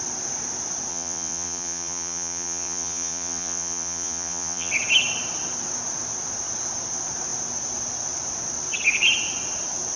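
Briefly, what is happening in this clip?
Steady, high-pitched insect buzz, like crickets, with a few short chirps now and then, the loudest two in the later part.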